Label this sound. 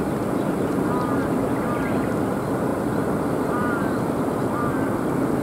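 bird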